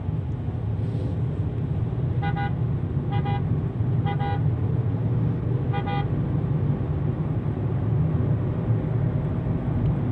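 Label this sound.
car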